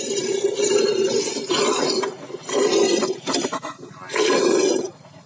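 Jets of milk squirting from a buffalo's teats into a steel bucket partly filled with milk, a frothy hiss in fast strokes. About halfway through it breaks into separate squirts, then stops near the end.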